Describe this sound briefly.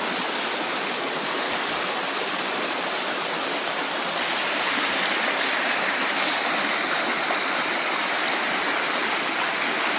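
Flooded creek in spate after heavy rain, its fast water rushing steadily over rocks in white rapids.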